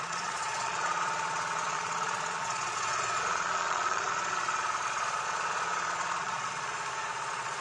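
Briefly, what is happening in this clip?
Komatsu 3D84 three-cylinder diesel engine of a PC20 mini excavator running and smoking heavily, an engine with low power, black smoke and hard starting.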